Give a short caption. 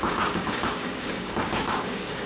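Kitchen knife cutting around the stem of a green bell pepper on a plastic cutting board: a run of quick, irregular clicks and taps as the blade works through the pepper and knocks the board.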